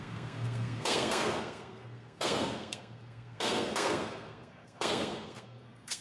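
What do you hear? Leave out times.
Gunshots echoing through an indoor shooting range.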